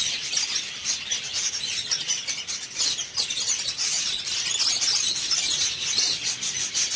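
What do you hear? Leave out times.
A flock of caged budgerigars chattering and chirping without a break, many birds at once in a dense, high-pitched warble.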